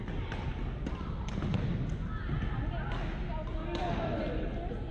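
Badminton rackets striking shuttlecocks in rallies across several courts: a string of sharp smacks, several a second, in a large gymnasium, over background chatter.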